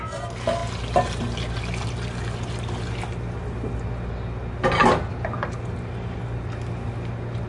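Vegetable broth poured from a stainless steel pot into an enameled cast-iron Dutch oven of cooked vegetables and tomatoes, splashing and sizzling as it hits the hot pot, then a wooden spoon stirring the soup. A brief louder sound about halfway through.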